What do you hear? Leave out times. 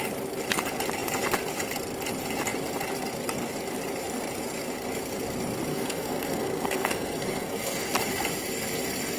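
Bicycle rolling over rough, patched asphalt, heard from a camera mounted on the bike: a steady rush of tyre and wind noise with frequent rattling clicks and knocks as it goes over bumps.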